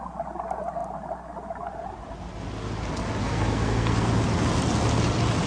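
Vehicle engine and road noise swelling in from about halfway through, with a steady low hum under it.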